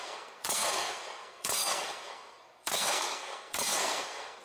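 Sig P365 pistol fired six times at a slow, even pace of about one shot a second, each shot followed by the ringing clang of a struck steel plate that dies away before the next.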